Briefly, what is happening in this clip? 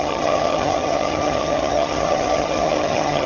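Radio-controlled model boat's motor heard from on board, a steady drone whose pitch falls and rises as the throttle changes. Water and wind rush past the hull throughout.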